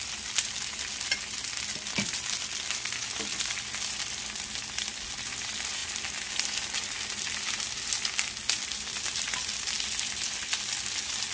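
Bánh xèo, a thin Vietnamese rice-flour pancake topped with shrimp and squid, frying in an uncovered skillet: a steady sizzle with scattered small pops as the batter hardens and the lacy edges crisp.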